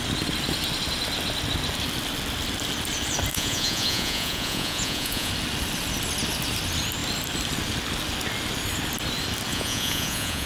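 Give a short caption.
Wood embers burning under a spit.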